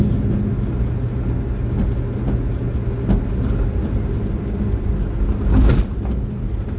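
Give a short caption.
A car's engine and tyre noise heard from inside the cabin while driving at a steady speed: a constant low rumble with a steady hum.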